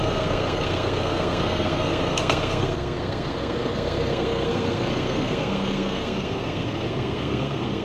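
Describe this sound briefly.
John Deere 5085M tractor's diesel engine idling steadily.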